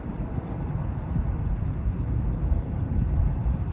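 The four General Electric CF6 engines of a Boeing 747-400 freighter, heard as a steady low rumble as the jet climbs away after takeoff.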